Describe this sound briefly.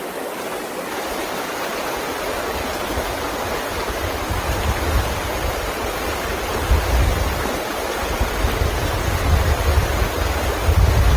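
Small creek running with a steady rush of water.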